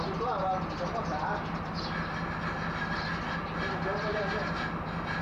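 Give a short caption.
Sharp metal clanks and knocks as steel pry bars lever a heavy sandblasting machine along the ground.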